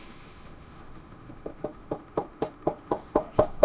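Rapid light taps on a small container held over a ceramic pour-over dripper, knocking ground coffee out into the filter. They start about one and a half seconds in at around six a second and get faster and louder toward the end.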